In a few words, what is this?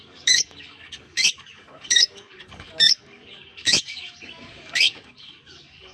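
lovebird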